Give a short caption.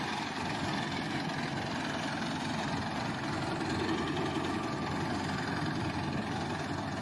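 Fiat 480 tractor's three-cylinder diesel engine running steadily as it drives a front-mounted reaper through standing wheat.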